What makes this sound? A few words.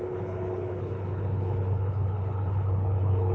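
crane truck engine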